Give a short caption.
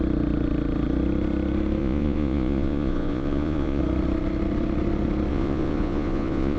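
Husqvarna FE501s dirt bike's single-cylinder four-stroke engine running steadily as the bike rides on.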